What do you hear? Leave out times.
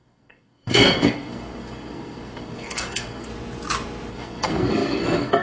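Egg being separated by hand over ceramic dishes.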